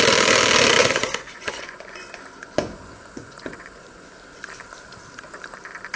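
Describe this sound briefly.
Electric hand mixer running.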